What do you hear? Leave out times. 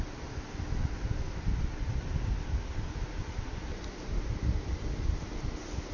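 Moving air buffeting the microphone, a low, uneven rumble, over a faint steady hum.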